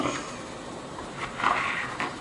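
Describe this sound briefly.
Buttons and beads clicking and sliding on a wooden tabletop as they are picked up, pushed and set down into groups: a series of irregular small clicks and short scrapes.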